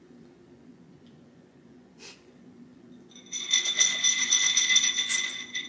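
Almonds rattling and clattering across a ceramic plate as it is shaken, with a ringing tone from the plate, starting about three seconds in and lasting about two seconds.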